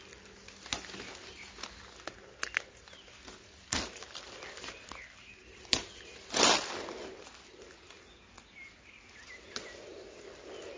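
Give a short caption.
Leaves and stems of a wild rose (multiflora rose) bush rustling under a hand picking its buds.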